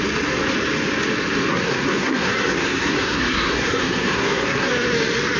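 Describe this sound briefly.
Japanese honey bee buzzing.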